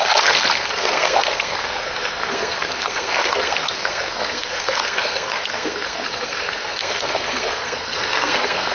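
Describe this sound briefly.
River water flowing steadily, with splashing as a person bathes and moves about in it.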